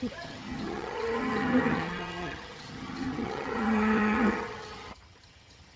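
Cattle mooing: about three long calls in a row, each rising and then falling in pitch, dying away about five seconds in.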